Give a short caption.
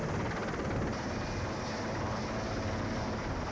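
Coast guard helicopter hovering low overhead, its rotor and engine noise very loud and steady.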